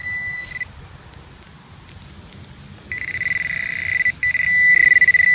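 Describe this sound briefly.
Garrett Pro-Pointer metal-detecting pinpointer sounding its high, steady alert tone in broken stretches as it is worked through loose soil.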